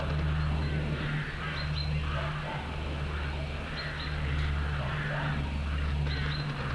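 Birds calling: short high chirps in quick pairs about every two seconds, with softer lower calls between them. Under them runs a steady low hum.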